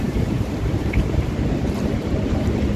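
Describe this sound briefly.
City street ambience: a steady low rumble of traffic and idling vehicle engines.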